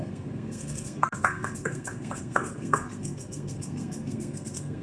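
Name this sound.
scissors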